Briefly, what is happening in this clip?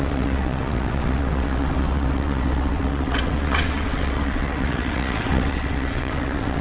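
City street traffic: cars and other vehicles running past and idling in a steady rumble.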